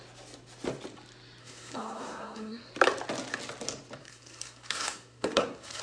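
Clear plastic bag crinkling in sharp, irregular crackles as it is handled around a roll of stickers.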